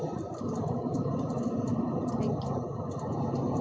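Steady low rumbling background noise on the call line with a few faint clicks; no speech.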